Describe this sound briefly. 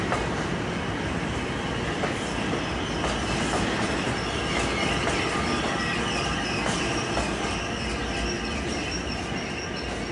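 NJ Transit Bombardier MultiLevel coaches rolling past as the train pulls out.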